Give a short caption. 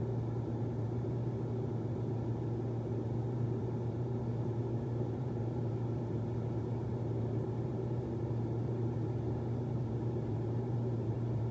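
Steady drone of the Beechcraft 1900D's Pratt & Whitney PT6A turboprop engine and four-bladed propeller, heard from inside the cabin. A strong, unchanging low propeller tone sits over engine and air noise.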